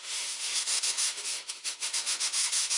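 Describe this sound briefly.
Hand sanding of a wooden board with sandpaper.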